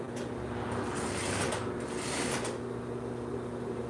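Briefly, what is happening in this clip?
Juki industrial straight-stitch sewing machine running over a steady low hum, stitching sheer fabric with crin in a few short, slow runs, the fabric rustling as it is fed under the foot.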